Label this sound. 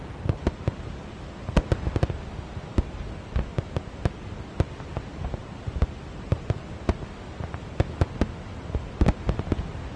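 fireworks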